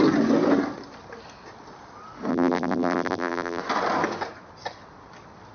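A large corrugated sheet being hauled out of a canal and dragged over the bank: water pours and splashes off it in two rough surges, the second one longer.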